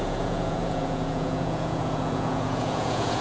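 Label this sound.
truck engine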